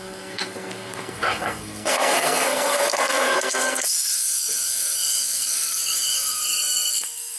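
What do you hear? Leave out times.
Electric angle grinder running with a steady high whine as its disc scrubs rust off a steel rod.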